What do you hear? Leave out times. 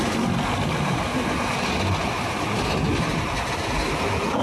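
Heavy tractor-trailer rolling slowly past: the truck's diesel engine running with a low rumble, and the loaded lowboy trailer rattling as it moves.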